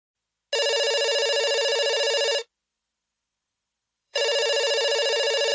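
Telephone ringing: two rings of about two seconds each with a fast warble, the second cut short by a click near the end.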